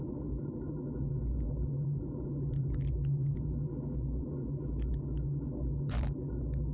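Wind and road rumble on a bike-mounted camera while riding a road bike at about 30 km/h, a steady low rumble with scattered clicks and rattles from the bike. A brief hiss comes about five and a half seconds in.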